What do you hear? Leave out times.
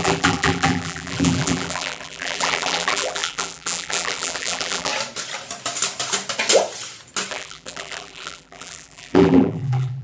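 Wire whisk beating an egg, milk and flour batter in a stainless steel bowl: rapid clinking of the wires against the metal.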